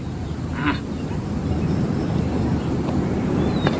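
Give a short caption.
Outdoor film-soundtrack ambience: a low steady background haze with a few faint bird chirps.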